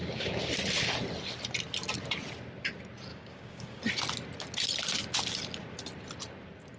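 Crunching and scraping of loose shell and soil as a bucketed seedling is worked into a dug hole, in irregular crackly clusters, loudest about four and a half seconds in, then quieter.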